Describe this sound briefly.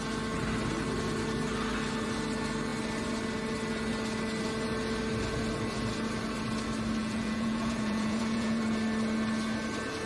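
Scrap metal baler's hydraulic power unit running steadily with a constant mechanical hum.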